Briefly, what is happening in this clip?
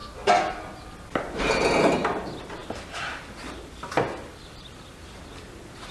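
Knocks and clatter of kitchenware on wood: a knife cutting dough against a wooden board, with sharp taps and a longer rattling clatter in between.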